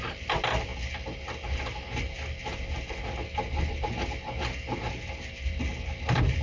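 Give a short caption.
Irregular clicks, taps and knocks of hand work on a car dash, fitting a headlight switch, over a low steady hum.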